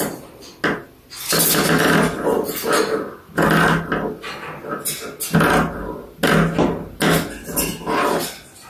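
Fabric scissors trimming the seam allowance of a sewn cotton panel: a string of irregular snips with quiet gaps between them, along with cloth rustling as the fabric is handled.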